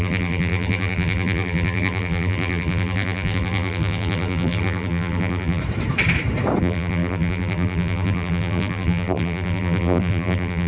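Steady low rumble of a cargo ship under way, its engine and machinery heard from the deck, with a faint steady high whine above it.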